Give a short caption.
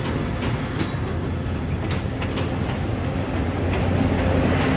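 Express passenger train rolling slowly into a station platform, its coaches' wheels clicking over rail joints under a continuous low rumble.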